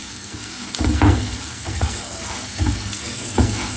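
Chopped garlic sizzling in hot fat in a nonstick frying pan while a spatula stirs it. A few spatula strokes scrape across the pan, the loudest about a second in. The garlic is being sautéed until it turns yellow.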